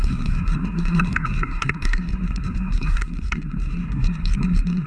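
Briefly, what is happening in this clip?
Wind and road rumble on a handlebar-mounted camera aboard a moving road bicycle: a steady, loud low rush with scattered light rattles.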